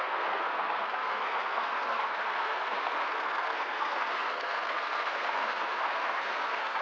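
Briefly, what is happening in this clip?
Shallow mountain stream rushing and splashing over rocks in a small riffle close by, a steady even hiss.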